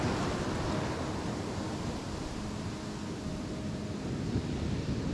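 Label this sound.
surf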